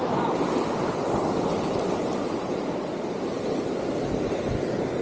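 Steady rush of sea waves washing on the shore, mixed with wind noise on the microphone.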